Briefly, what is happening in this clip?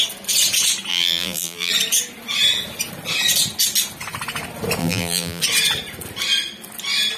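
A flock of budgerigars chirping and chattering.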